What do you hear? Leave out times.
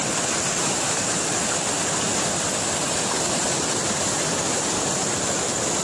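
Fast, shallow mountain river rushing over a rocky, boulder-strewn bed: a steady, unbroken whitewater rush.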